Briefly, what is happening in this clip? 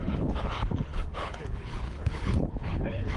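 Running footfalls and the rustle and jostle of a body-worn camera on a soccer player moving about the pitch, with wind rumbling on the microphone. Players' voices call out briefly a few times.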